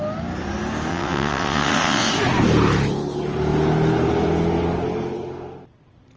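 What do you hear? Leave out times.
Mercedes E-Class AMG V8 accelerating hard, its engine note climbing in pitch.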